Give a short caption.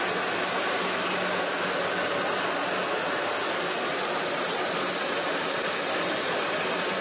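A4 paper sheet-cutting machine running steadily, its rollers and slitting unit drawing the paper web through: an even, loud mechanical rushing noise with a thin high whine in it.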